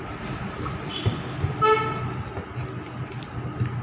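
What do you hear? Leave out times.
Hands squeezing and mixing boiled octopus pieces in a wet egg, flour and cornflour batter on a plate.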